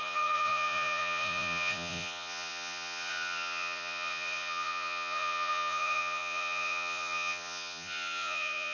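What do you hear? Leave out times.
Electric wood router running at high speed and cutting grooves in a pine board, its steady whine sagging in pitch several times as the bit bites into the wood.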